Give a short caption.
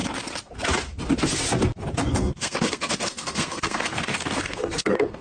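White plastic storage trays and organiser boxes being handled and set into a drawer: a quick, close run of plastic scrapes, taps and clicks.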